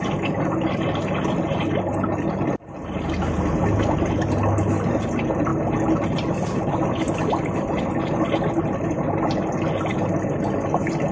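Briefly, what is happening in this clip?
Steady bubbling and gurgling of water in a small aquarium, from air bubbles rising off an air stone.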